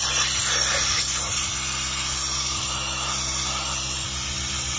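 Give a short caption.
Compressed-air blow gun hissing steadily as it blasts caked dirt out of an electric motor's stator windings.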